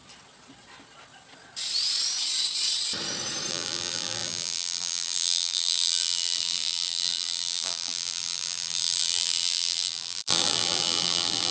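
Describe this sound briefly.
Gas blowtorch flame hissing steadily as it heats and melts a plastic car bumper to embed metal mesh repair patches.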